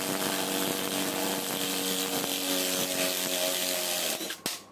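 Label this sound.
cordless drill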